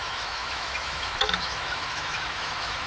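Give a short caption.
Outdoor forest ambience: a steady hiss of background noise with faint, high, short chirps from small birds now and then, and a few sharp clicks.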